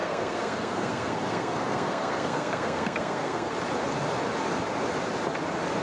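Steady rushing hiss of a large pot of water and vegetables boiling hard over a wood fire as it is stirred with a long metal ladle, with a few faint knocks.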